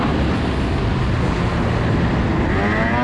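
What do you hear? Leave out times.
Ski-Doo race snowmobile's two-stroke engine running hard, its pitch rising and falling again and again as the throttle is worked.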